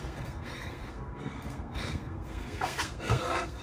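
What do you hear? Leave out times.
A man breathing hard from the exertion of burpees.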